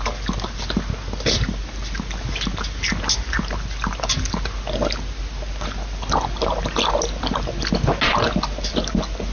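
Afghan hound lapping water from a metal bowl: faint, irregular wet tongue laps and small splashes, a little louder and quicker near the end.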